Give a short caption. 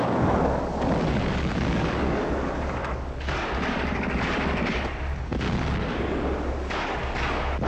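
War sound of gunfire and explosions: a continuous rumbling barrage that starts abruptly.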